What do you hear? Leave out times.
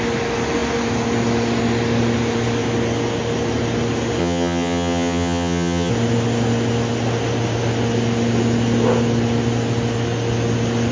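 CPTM series 8500 electric multiple unit standing at the platform, its onboard equipment running with a steady hum of several constant tones.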